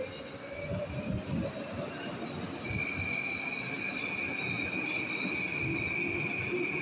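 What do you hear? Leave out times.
Moscow Metro electric train pulling out of the station, growing louder as it gathers speed. A rising whine from the drive and a rumble of wheels on rail.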